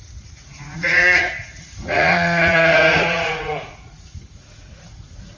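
A sheep bleating twice: a short bleat about half a second in, then a longer, steady bleat lasting nearly two seconds.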